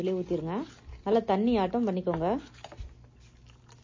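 A woman speaking for the first two and a half seconds. After that come faint soft sounds of a steel ladle stirring thin neer dosa batter in a steel pot.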